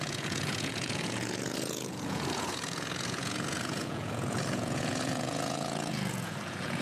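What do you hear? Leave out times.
Engines of modified racing lawn tractors revving hard as they race, their pitch repeatedly rising and falling as they accelerate and back off.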